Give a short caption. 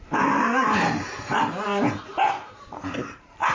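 Excited dog growling and yapping in a run of short bursts.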